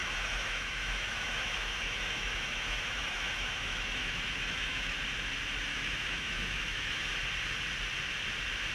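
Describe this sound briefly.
Motorcycle cruising at steady speed on the open road: a loud, steady rush of wind over the camera microphone, with a faint, even engine drone underneath.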